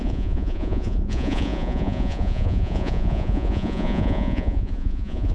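Wind buffeting an action camera's microphone as a mountain bike rides fast down a dirt trail, with the steady rumble of tyres rolling over dirt and leaves and frequent knocks and rattles from the bike over bumps.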